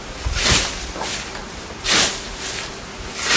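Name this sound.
scythe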